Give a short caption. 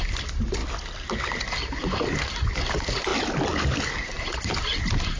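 Water lapping and slapping against the hull of a small drifting boat at sea: irregular splashes and knocks over a low, unsteady rumble.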